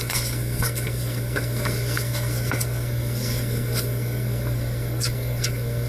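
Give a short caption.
Paper pages of a spiral-bound booklet being handled and turned: a scatter of soft rustles and crinkles.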